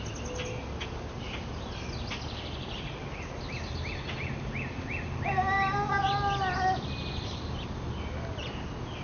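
Small birds chirping and singing repeatedly in the yard, with a run of quick falling chirps about three a second. About five seconds in, a young child's voice calls out once, a held cry lasting about a second and a half.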